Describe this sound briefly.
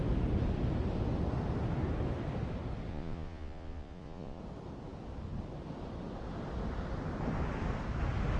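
Ocean surf breaking and washing up a sandy beach, swelling and easing in two long surges, with wind buffeting the microphone.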